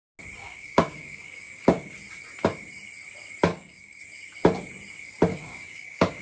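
Knives chopping pork belly on wooden chopping boards, a sharp knock about once a second. Under them runs a steady high chirring of crickets.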